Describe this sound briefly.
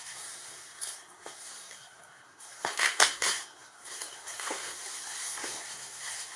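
A parcel's packaging being cut open and handled: scissors snipping, and paper, cardboard and plastic wrapping crinkling and rustling, with irregular sharp clicks and crackles.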